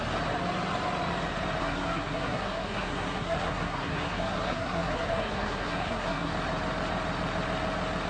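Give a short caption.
Case IH 5230 tractor's Cummins 5.9-litre inline-six diesel engine running steadily.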